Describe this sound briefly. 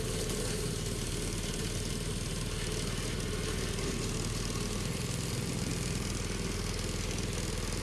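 Mini NASCAR-style go-kart's small engine running as the kart drives along, its note rising and falling as the speed changes.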